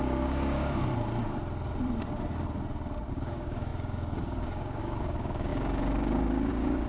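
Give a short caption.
Motorcycle engine running while riding off-road on a dirt trail.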